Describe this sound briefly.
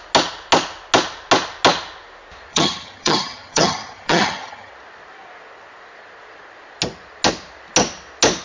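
Hammer blows on a wooden cabin frame: a run of about nine quick strikes, a short pause.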